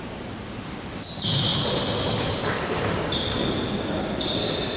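Basketball game in a gym: a ball bouncing on the court, and from about a second in a run of high squeaks at several pitches, typical of sneakers on a hardwood floor.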